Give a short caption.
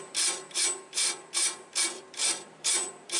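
Hand file rasping across a tooth of a Wood-Mizer bandsaw mill blade to sharpen it.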